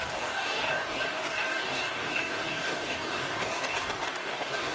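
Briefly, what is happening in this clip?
Autorack freight cars of a long train rolling steadily past, a continuous rumble of wheels on rail, with a steady high-pitched tone held above it.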